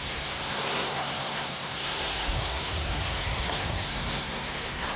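Pressure washer spraying water onto a truck's bare frame, a steady hiss, with a low rumble joining about two seconds in.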